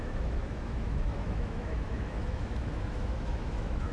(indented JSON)
{
  "title": "Atocha station in Madrid Spain",
  "date": "2008-10-29 00:04:00",
  "description": "Atocha train station, the site of the bombings in 2004 in Madrid Spain",
  "latitude": "40.41",
  "longitude": "-3.69",
  "altitude": "633",
  "timezone": "Europe/Berlin"
}